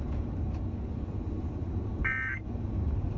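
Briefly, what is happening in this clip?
Emergency Alert System end-of-message data tones coming through the van's FM radio.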